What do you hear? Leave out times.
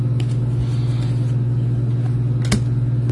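A steady low hum runs throughout.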